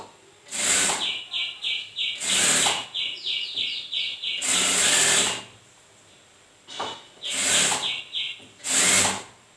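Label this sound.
sewing machine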